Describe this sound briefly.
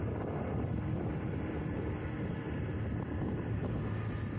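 Steady wind rush on the microphone of a moving motorcycle, mixed with the bike's engine and road noise at cruising speed.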